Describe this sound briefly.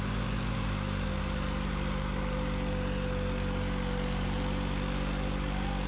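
New Holland 3630 Plus tractor's three-cylinder diesel engine running steadily at an even speed, pulling two disc harrows.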